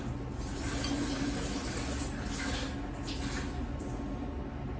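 Wet eating sounds: chewing a mouthful of thukpa noodles, then a fork and spoon stirring the noodles in broth in a glass bowl, with short wet smacks and splashes.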